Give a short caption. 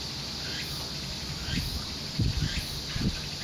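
Insects trilling steadily at a high pitch.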